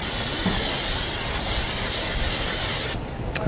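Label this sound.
spray can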